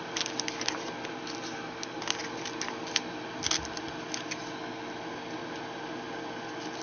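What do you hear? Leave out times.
Scissors cutting open a foil trading-card booster pack, with the wrapper crinkling.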